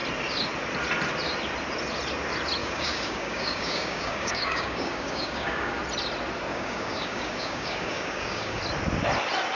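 Outdoor ambience: small birds chirping in short repeated notes over a steady background hum of distant traffic, with a brief low thump near the end.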